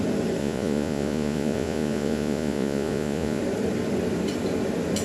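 Forge running with a steady, even rushing noise while the work reheats in it. A few light metallic clicks come near the end.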